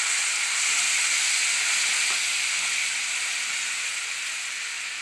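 A ladleful of liquid poured into a hot steel pan of fried spice masala, hissing and sizzling loudly as it turns to steam. The hiss starts at once and slowly dies down.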